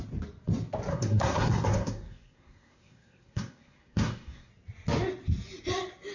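Mini basketball shot at an over-the-door hoop, knocking against the backboard and door, then bouncing several times on a tile floor.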